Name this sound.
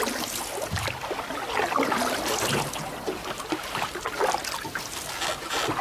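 water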